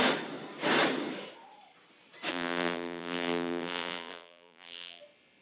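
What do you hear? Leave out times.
An HPI electric drift RC car's motor whining in repeated short throttle bursts.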